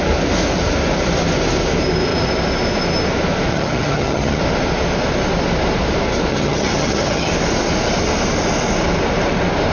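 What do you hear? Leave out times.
Steady running noise inside a moving city bus, with scattered light clicks and rattles.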